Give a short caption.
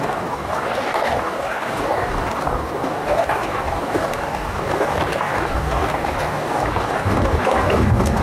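Outdoor lakeshore ambience dominated by wind blowing across the microphone, a steady rush with scattered faint ticks.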